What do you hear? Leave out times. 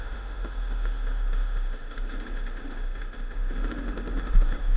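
KTM 300 EXC's two-stroke single-cylinder engine on the move off-road, with clatter from the bike.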